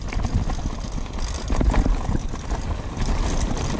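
Bicycle being ridden over a rough track: a steady rumble of wind on the microphone, with frequent rattles and knocks from the bike jolting over stones.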